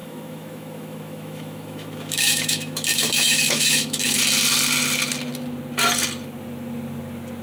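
Loose model coal rattling and clinking as it pours from a model coaling tower's chute into a plastic hopper car, for about three seconds, followed by a short second trickle. A steady low hum runs underneath.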